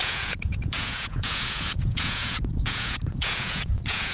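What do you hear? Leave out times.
Cordless drill boring holes into a wooden log.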